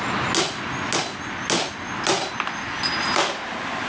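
Steel claw hammer striking nails into a timber block, one sharp blow about every half second. Around three seconds in come a few quick blows with a high metallic ring, and there is another knock near the end.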